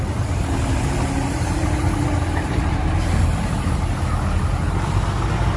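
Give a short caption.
Heavy diesel engine of earthmoving machinery running steadily, a low rumble with a few faint clicks.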